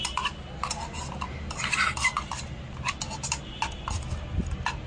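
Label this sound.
spoon and pot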